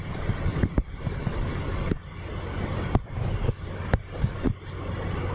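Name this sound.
room noise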